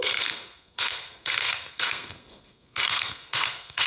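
Dry-fire trigger clicks from an AR pistol fitted with the Mantis Blackbeard auto-resetting trigger system, in quick groups of two or three with short gaps between, as the trigger is pressed shot after shot on several targets.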